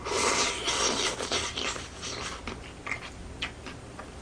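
Noodles slurped from a bowl in one noisy, rasping slurp lasting about a second and a half, followed by quieter chewing with small clicks.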